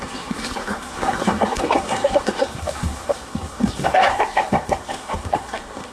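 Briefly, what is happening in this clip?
Chickens clucking and calling in the yard, with a few louder short noises among them.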